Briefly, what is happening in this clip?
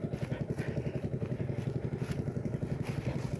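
An engine running steadily, with a fast, even beat.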